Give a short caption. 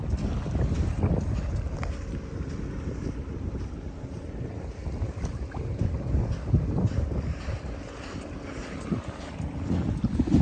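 Wind buffeting the microphone: a low, uneven rumble that swells in gusts.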